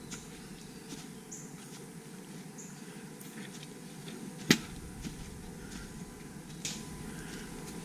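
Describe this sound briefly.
Woodland birds giving scattered short chirps.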